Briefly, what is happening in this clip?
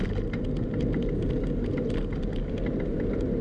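Steady low rumble from a bicycle riding on a paved path: tyre and road vibration and air rushing past, picked up by a camera on the moving bike, with scattered small clicks and rattles from bumps.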